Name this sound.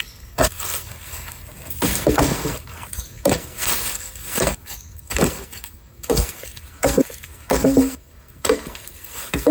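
branches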